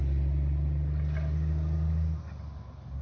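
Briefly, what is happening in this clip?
Heavy diesel semi-truck engines on a road. One truck pulls away through several gears.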